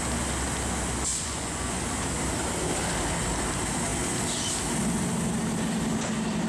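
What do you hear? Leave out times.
Amtrak diesel locomotive running steadily at the platform, a constant low drone and hum.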